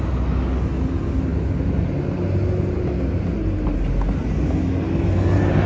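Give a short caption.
Road traffic at a town-centre junction.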